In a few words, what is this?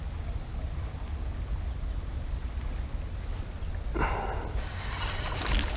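water splashing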